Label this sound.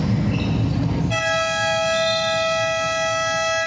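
buzzer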